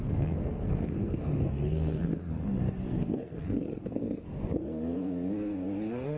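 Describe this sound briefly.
Motocross bike engine heard up close from the bike, revving hard and falling away again and again as the rider accelerates down straights and shuts off into corners.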